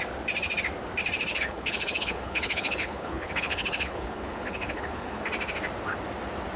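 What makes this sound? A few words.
frog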